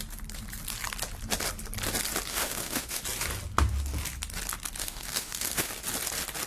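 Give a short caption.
Cellophane shrink-wrap being peeled and crumpled off plastic CD jewel cases: a dense, irregular run of crinkling and crackling.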